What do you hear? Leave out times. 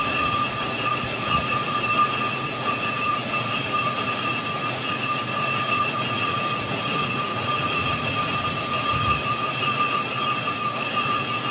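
Toyota Fortuner brake rotor spinning on a metal lathe while the cutting tool skims its face, giving a steady high-pitched ringing squeal over the machine's running.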